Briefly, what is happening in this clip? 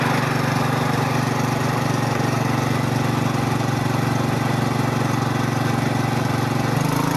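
Scooter engine running at held revs.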